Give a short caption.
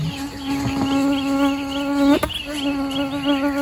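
A flying insect buzzing as a steady hum with a few short breaks.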